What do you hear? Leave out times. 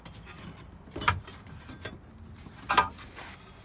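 Brake caliper knocking into place over the new pads with a few metal clunks.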